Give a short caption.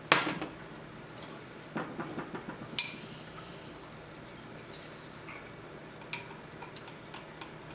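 Kitchenware clatter.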